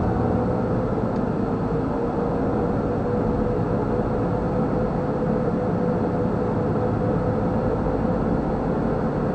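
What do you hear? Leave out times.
Cabin noise of a moving car.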